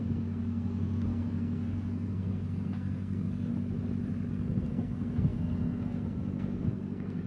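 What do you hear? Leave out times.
An engine running steadily with a low, even hum.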